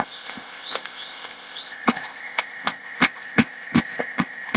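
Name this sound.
knocking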